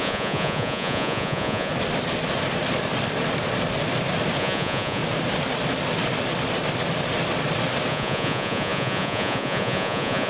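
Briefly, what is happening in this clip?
Heavy wind-driven rain pelting a car during a thunderstorm, heard from inside the cabin as a steady, even rush of noise with the gale behind it.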